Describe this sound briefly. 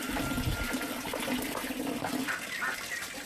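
Wooden planks knocking and clattering as they are handled, stacked and set down.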